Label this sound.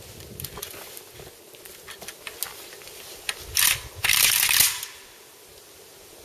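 rifle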